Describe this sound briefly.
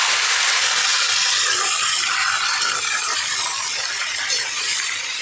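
Raw pumpkin cubes sizzling in hot oil in a metal kadhai over a low flame.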